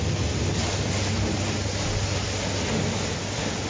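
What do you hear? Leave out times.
Pressure washer spraying a hard jet of water against a boat hull.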